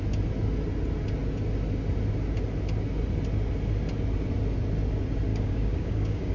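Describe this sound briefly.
Steady machine rumble and hum from a combine harvester running while it cuts grain, heard from inside the cab.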